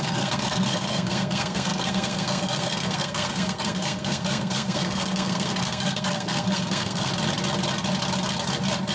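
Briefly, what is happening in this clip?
Straight-piped Pontiac GTO V8 exhaust idling steadily with a deep, unchanging note, no muffler on the pipes.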